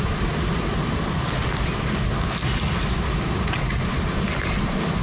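Outdoor ambience: a steady high-pitched insect drone over a low rumbling haze, with a few faint clicks and a brief hiss about halfway through.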